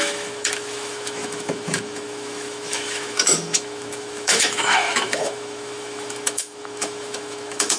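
Scattered sharp metallic clicks and clinks of a screwdriver prying a spring-steel clip into place on a rear disc-brake caliper, the loudest about three and a half and four and a half seconds in, over a faint steady hum.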